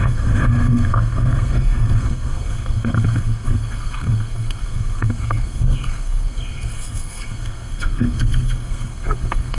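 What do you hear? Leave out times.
Wind rumbling on a camera microphone held low over a grassy lawn, with grass rustling and scattered sharp clicks and knocks.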